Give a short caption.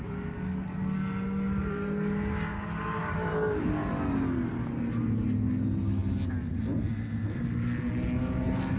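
Race car engines accelerating hard around the circuit, more than one at once. Their pitch climbs and drops back at each gear change, several times over.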